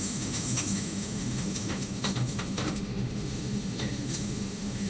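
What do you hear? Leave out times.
Chunks of lamb frying in olive oil in a pot: a steady sizzle with scattered crackles, and a few sharp clicks of tongs as the pieces are turned and lifted.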